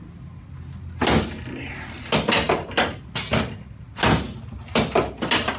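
A string of about ten sharp knocks and thumps from a hands-on chiropractic adjustment of the upper back on a padded table, the loudest a little past the middle.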